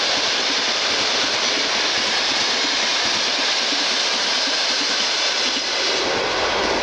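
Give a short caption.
Passenger train hauled by a ChS7 electric locomotive running through a station without stopping.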